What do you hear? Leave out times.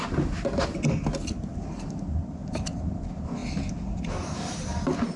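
Handling noise: scattered light knocks and rubbing as small objects, a round slice of wood among them, are picked up and moved.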